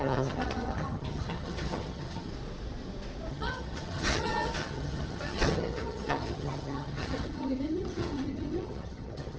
Lille-Centre, Lille, Frankrijk - Interieur of 'Paul'
After a long day of walking I ended up in a bakery for a 'chausson au pomme' and a coffee. ’Paul’ is an international chain of bakery restaurants established in 1889 in the city of Croix, near Lille, in Northern France.
Lille, France